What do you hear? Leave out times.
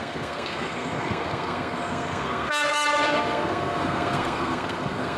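Class 66 diesel locomotive's two-stroke V12 engine running as it approaches hauling a container freight train, growing louder.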